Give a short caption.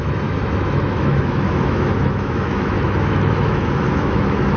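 Motor vehicles running close by: a steady engine rumble.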